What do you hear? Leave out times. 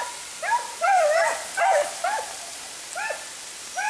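Basset Fauve de Bretagne hounds giving tongue on a rabbit's trail.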